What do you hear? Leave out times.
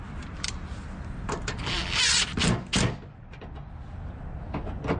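A plastic inner fender liner being worked into a truck's wheel well.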